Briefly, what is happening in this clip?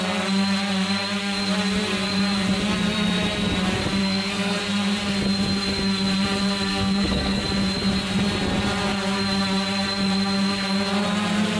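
Multirotor drone's electric motors and propellers running steadily, a layered hum and whine whose pitch wavers slightly as the motor speeds shift.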